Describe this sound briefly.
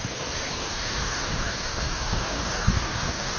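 Steady rushing of a waterfall cascading over rock ledges into a pool.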